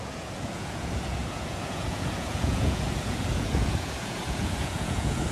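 Water rushing and splashing over a small concrete weir, a steady rushing noise that grows louder about halfway through.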